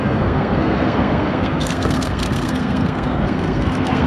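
Steady low open-water background noise, with a short run of faint light clicks about two seconds in as gloved hands work at the fish and lure in the kayak's cockpit.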